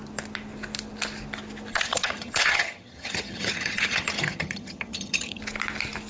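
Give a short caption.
Hands handling sweet packaging and a small plastic toy: crinkling of foil and paper wrapping in several bursts, with scattered clicks and taps of plastic parts.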